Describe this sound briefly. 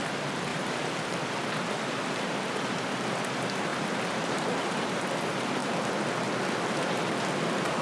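Steady rain falling, an even hiss with a few sharper drops now and then.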